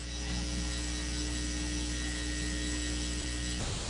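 Steady electrical mains hum, a low drone with a stack of higher buzzing overtones, that cuts off suddenly just before the end.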